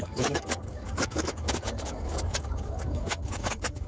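Irregular sharp clicks and scrapes from a steel trowel working thinset onto a waterproofing membrane corner, over a low steady hum.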